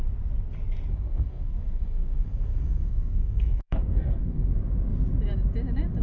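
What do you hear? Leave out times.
Steady low road and engine rumble heard from inside a car cruising at highway speed.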